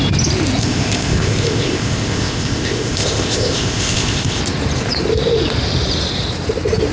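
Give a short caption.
Birds calling: low cooing calls repeating throughout, with higher chirps and twittering over them.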